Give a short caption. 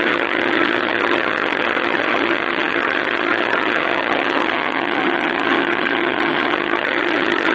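Kawasaki motorcycle engine running loud on a test run.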